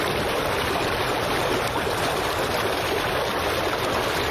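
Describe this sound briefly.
Water lapping and splashing against a dock just below the microphone: a steady, even wash.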